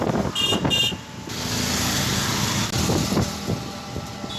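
Road and wind noise of a ride in an open-sided vehicle, with two short high-pitched horn beeps just under a second in and another brief one near the end.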